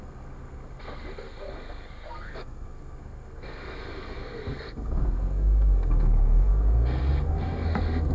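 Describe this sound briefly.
Car heard from inside its cabin: a low, quiet engine rumble while stopped.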